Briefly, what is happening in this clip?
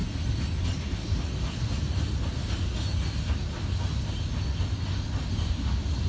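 A long freight train of open-top hopper cars rolling past at steady speed. Its wheels on the rails make a continuous low rumble with a high hiss and squeal, and occasional clacks over rail joints.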